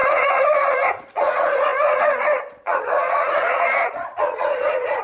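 Husky howling and whining in four long, wavering calls, each about a second and a half, with short breaks between them.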